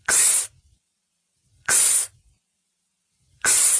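A person voicing the phonics sound of the letter X, a breathy 'ks', three times. Each is a short hiss with a sharp start, about a second and a half apart.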